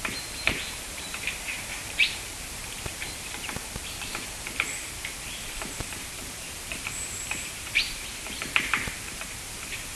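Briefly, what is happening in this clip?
Small wild birds giving short chirps scattered irregularly throughout, with a few faint very high thin notes now and then, over a steady hiss.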